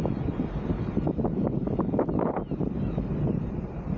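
Wind buffeting the microphone aboard a motor cruiser under way, in uneven gusts over the low, steady noise of its engine and the water.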